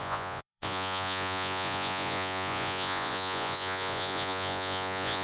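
Outdoor ambience: small birds chirping and twittering over a steady background hiss. The sound cuts out completely for a split second just under a second in.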